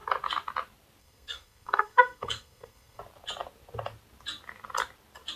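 Pet parrot chattering softly to itself: a string of short clicks and brief chirps, some in quick clusters, loudest about two seconds in.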